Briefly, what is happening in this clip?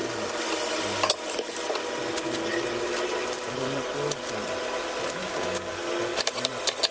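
Cleaver chopping a red onion on a wooden chopping board: a few single knocks.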